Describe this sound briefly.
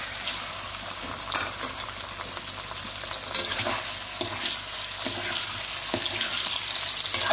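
Raw chicken pieces frying in hot oil in a steel pot.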